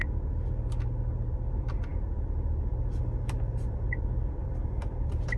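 Steady low hum of the SUV idling, heard from inside its cabin. Over it come faint clicks of fingers pressing the dashboard touchscreen and buttons, and three short high beeps from the infotainment system.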